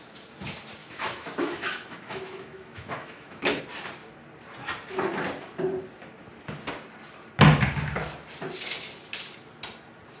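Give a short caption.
Irregular knocks, scrapes and clatter of hand work at a stone bathtub surround.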